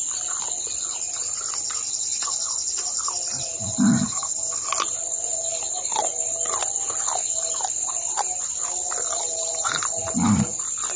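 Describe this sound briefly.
Steady high-pitched drone of insects, crickets or cicadas, with a few sharp clicks and three short low sounds that fall in pitch.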